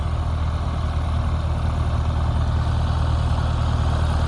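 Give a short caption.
Ferguson FE35 tractor engine running steadily while pulling a mounted plough through the soil.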